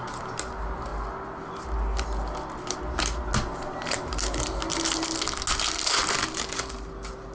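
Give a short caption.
Thin plastic trading-card pack wrapper crinkling in the hands.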